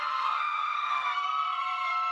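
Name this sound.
screaming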